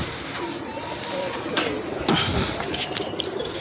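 Domestic pigeons cooing softly and intermittently in the background.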